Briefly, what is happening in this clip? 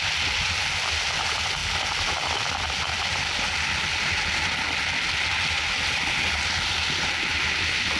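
Coca-Cola poured over ice fizzing in a glass held close to the microphone: a loud, steady carbonation hiss.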